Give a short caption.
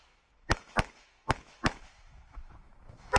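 Rapid pistol fire from a Production-division competition handgun.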